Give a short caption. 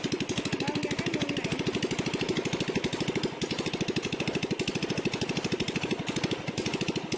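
Small gasoline engine of the kind used on small boats, running steadily with a fast, even chatter of firing strokes as it drives a small pump head that pumps water out of a ditch.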